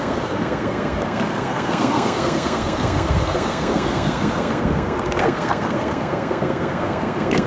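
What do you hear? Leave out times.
Whitewater river rapids rushing steadily.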